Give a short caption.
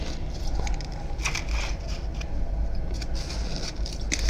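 Potassium hydroxide flakes crunching and rattling as a gloved hand pushes them into a plastic jug, in irregular crackly bursts over a steady low hum.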